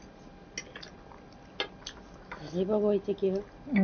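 Metal forks clinking and scraping against a ceramic plate as noodles are stirred and lifted, with a few separate sharp clinks. A voice is heard briefly near the end.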